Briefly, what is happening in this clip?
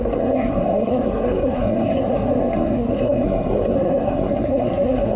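Steady underwater pool noise picked up by a camera in a waterproof housing on the pool floor: an even, muffled drone with a steady low hum and a few faint clicks.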